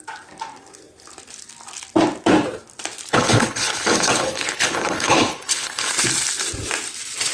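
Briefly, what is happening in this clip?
Thin clear plastic clamshell packaging being handled and pried open by hand, crinkling with sharp clicks and cracks.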